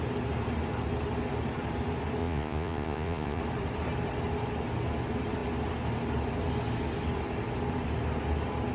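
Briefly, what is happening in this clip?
Diesel engine of a Horyong truck-mounted ladder lift running steadily to power the raised ladder.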